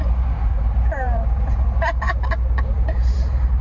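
Steady deep rumble of a car's engine and road noise heard from inside the moving cabin, with a woman's brief vocal sounds and a laugh at the end.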